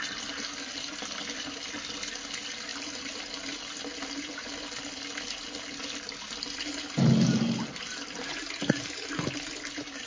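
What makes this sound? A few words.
water spray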